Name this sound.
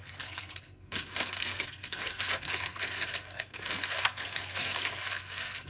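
aluminium foil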